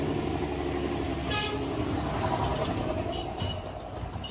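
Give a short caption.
Motor vehicle running.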